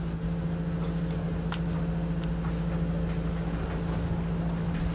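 Steady mechanical hum of a boat's machinery, a constant drone over a low rumble, heard inside the cabin, with a single sharp click about one and a half seconds in.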